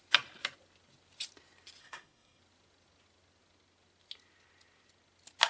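A few sharp clicks and taps as a pen and scissors are set down and picked up on a cutting mat, then a short snip of scissors cutting a thin strip of card stock near the end.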